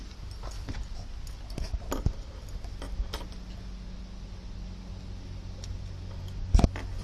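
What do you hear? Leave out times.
Handling noise close to the microphone.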